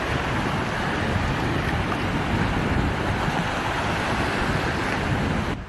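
Steady rush of water with wind buffeting the microphone, dropping away sharply about five and a half seconds in.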